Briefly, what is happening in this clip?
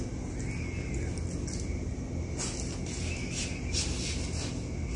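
A puppy's paws and claws scratching and pawing at the concrete in short, irregular scuffs, over a low steady background hum.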